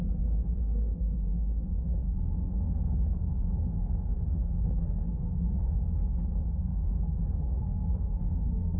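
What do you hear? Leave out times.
Steady wind rumble on the camera microphone of a moving bicycle, mixed with tyre noise on coarse asphalt.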